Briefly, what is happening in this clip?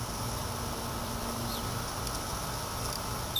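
Water from a small solar-powered fountain's spray jets pattering steadily back into a plastic bucket of water, with scattered light drip ticks.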